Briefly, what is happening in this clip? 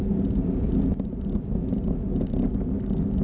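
Steady wind rush and tyre rumble from a racing bicycle rolling on asphalt at speed, picked up by a bike-mounted action camera, with a constant low hum underneath.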